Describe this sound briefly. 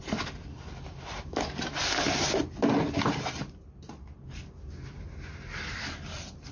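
Ceramic bowls being handled and unpacked.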